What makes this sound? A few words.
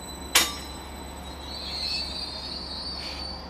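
train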